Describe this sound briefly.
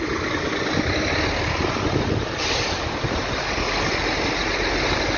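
Heavy diesel truck engines idling with a steady rumble.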